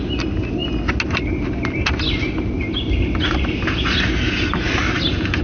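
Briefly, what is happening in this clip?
Scattered sharp clicks and crinkles of a thin plastic screen-protector film being handled and pressed onto a car's touchscreen. Short bird chirps come and go over a steady low hum.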